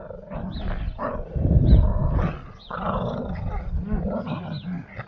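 Small dogs play-fighting, growling and snarling in rough, irregular bursts, the loudest about one and a half seconds in.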